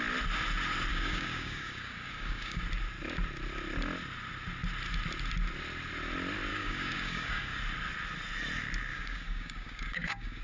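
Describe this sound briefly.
Motocross bike engine under race throttle, revving up and dropping back again and again as the rider accelerates and backs off, heard close from the rider's own bike.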